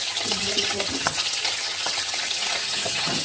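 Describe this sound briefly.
Curry leaves frying in hot coconut oil in a metal wok: a steady sizzle with many small crackles and spits.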